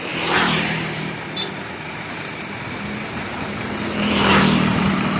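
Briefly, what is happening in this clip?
Heavy diesel trucks on a gravel road, the sound building as a Scania tractor unit with a low-bed trailer approaches.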